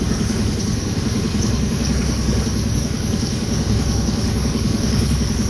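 Small boat motor running steadily at low speed, a low even hum.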